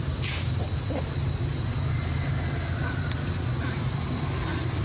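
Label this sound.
insects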